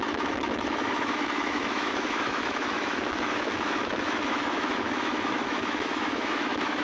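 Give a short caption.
Single-cylinder diesel engine of a công nông farm truck running steadily while the vehicle drives along, heard from just behind the open engine.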